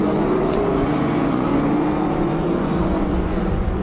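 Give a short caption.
TVR Griffith race car's V8 engine at full throttle, loud, its pitch climbing through each gear and dropping back at every upshift, over and over.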